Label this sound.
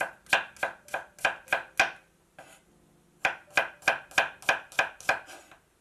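kitchen knife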